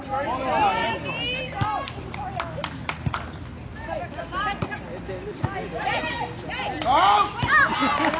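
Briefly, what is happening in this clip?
Several voices calling and shouting over one another during a volleyball rally, with a number of sharp slaps of hands hitting the ball.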